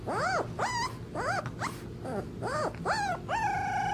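A young puppy howling: a run of short rising-and-falling yelps, then, from about three seconds in, one long held howl.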